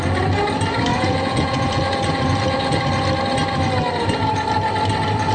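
12-volt, 240-watt electric winch motor and gearbox running in reverse under a speed controller: a steady mechanical whine that rises in pitch over the first second as the speed is turned up, holds, then drops slightly about four seconds in.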